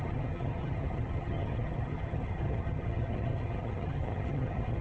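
Steady low rumble of a vehicle in motion.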